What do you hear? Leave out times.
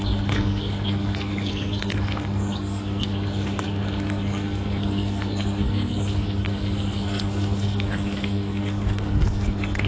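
Cats crunching dry kibble close up: an irregular run of small, crisp clicks and crunches over a steady low hum.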